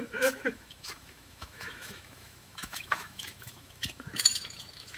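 Scattered soft rustles and light clicks of someone moving about in a tarp tent on a ground sheet. A brief crinkly scraping sound comes about four and a half seconds in.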